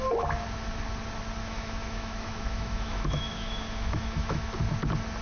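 A few scattered computer keyboard keystrokes, single clicks in the second half, over a steady low hum and rumble of background noise.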